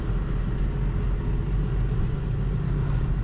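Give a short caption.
Iveco HGV's diesel engine running, heard from inside the cab as the truck turns around.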